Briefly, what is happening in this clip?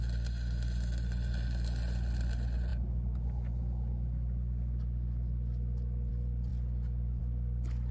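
Stick-welding arc from a 3/32 7018 electrode crackling and hissing over a steady low engine hum.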